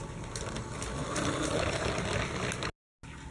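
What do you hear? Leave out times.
Motorised Lego City passenger trains running on plastic Lego track.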